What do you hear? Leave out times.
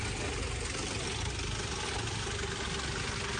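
Mahindra jeep's diesel engine running steadily with a low, even throb.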